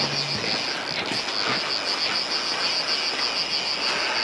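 Steady rush of river water with a high, rapid, evenly pulsing chirp running through it, insect-like. A low hum cuts off about half a second in.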